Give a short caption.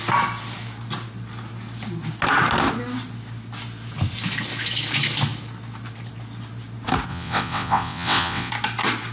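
Kitchen sink tap running in a few short spells, among clinks and knocks of dishes and utensils being handled.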